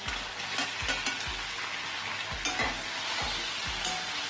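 Chicken pieces sizzling as they fry in a hot wok with onions, chillies and bay leaves, with a metal ladle knocking and scraping against the wok several times in the first three seconds as they are stirred in.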